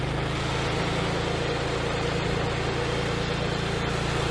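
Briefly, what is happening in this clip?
Garden tractor's small engine running steadily.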